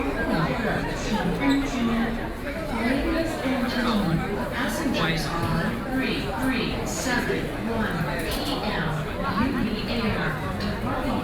Taipei city, Taiwan - inside the Airport
9 November, 12:52